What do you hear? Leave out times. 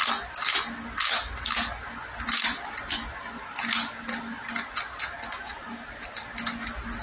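QiYi MoFangGe Master Pyraminx, a four-layer pyramid twisty puzzle, being turned by hand as it is scrambled.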